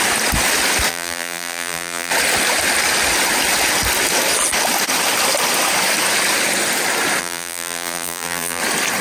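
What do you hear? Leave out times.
Shallow spring creek running over a stony riffle, a steady burbling rush of water, with a few brief knocks along the way.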